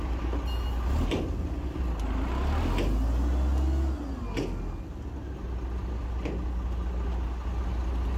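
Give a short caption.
Heavy diesel earthmoving machinery running steadily.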